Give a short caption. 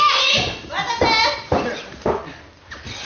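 Pro-wrestling match: wrestlers shouting and fans calling out, broken by a few thuds of bodies hitting the ring mat.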